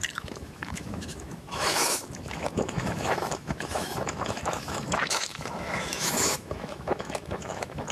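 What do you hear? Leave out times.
Close-miked eating of saucy stir-fried yakisoba with glass noodles: wet chewing, lip smacks and mouth clicks, broken by a few louder, hissing slurps of noodles.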